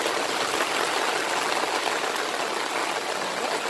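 Steady rain falling on a wet tiled terrace floor, an even, unbroken hiss of water.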